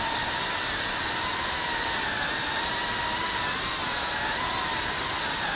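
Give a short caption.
FPV quadcopter's brushless motors and propellers running at speed, a loud steady high-pitched whine that wavers slightly in pitch with the throttle, heard close from the camera on the drone.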